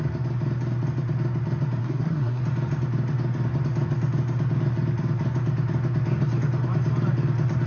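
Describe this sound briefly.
Honda NSR250R SP two-stroke V-twin idling steadily.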